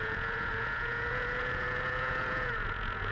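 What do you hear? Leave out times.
Dirt-track race car engine at racing speed, heard from inside the cockpit.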